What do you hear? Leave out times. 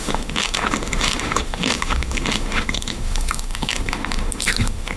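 A person chewing a crunchy snack close to the microphone.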